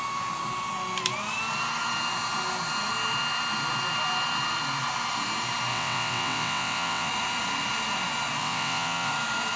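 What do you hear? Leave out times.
Hand-held heat gun switched on and blowing hot air across wet epoxy resin.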